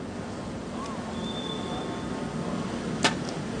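A compound bow shot: a sharp crack as the arrow is released about three seconds in. A louder crack follows about two-thirds of a second later as the arrow strikes the target.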